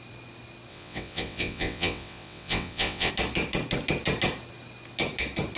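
Small gunsmith's hammer tapping a pin into the rear of a revolver's trigger guard, driving out the slave pin. The taps are quick, light and metallic, about five a second, in three runs with short pauses between them.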